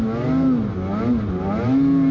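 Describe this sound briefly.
Snowmobile being ridden, its engine running hard.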